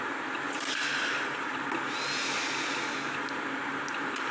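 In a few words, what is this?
hiss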